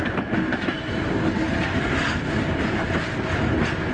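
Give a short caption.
Passenger train running along the line, heard from on board: a steady rolling rumble with the wheels clicking over the rail joints.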